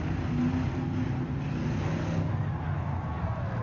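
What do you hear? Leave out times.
Several demolition derby cars' engines running and revving hard at once, a loud, steady engine noise.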